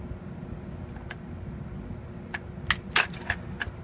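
Scattered sharp clicks and light plastic knocks from a hand-held cassette deck tape transport, one early and a quick cluster in the second half, over a faint steady hum. The clicks come as the transport is run in fast forward and its flywheel drive belt slips off.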